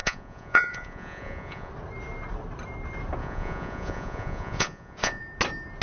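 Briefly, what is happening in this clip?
Hammer blows on a stiff propeller-shaft flange bolt, knocking it loose: two runs of sharp metal-on-metal strikes, each with a short high ring.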